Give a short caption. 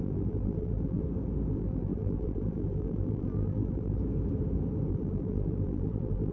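Steady low cabin noise of an airliner in flight, an even rumble from the engines and airflow that does not change.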